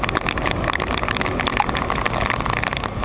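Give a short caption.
Honda PCX150 scooter's single-cylinder engine running while riding on a wet road, with steady tyre and wind noise and a steady hum.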